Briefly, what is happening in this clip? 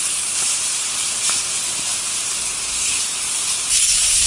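Beef steak sizzling on a black iron griddle plate over a wood fire: a steady hiss with scattered crackles.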